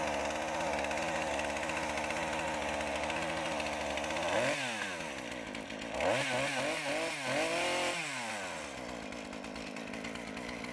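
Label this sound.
chainsaw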